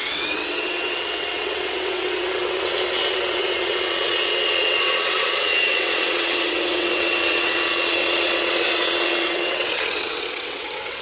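Handheld circular saw starting up with a rising whine, then running steadily while crosscutting a wooden board to length. The motor is switched off about nine and a half seconds in and winds down.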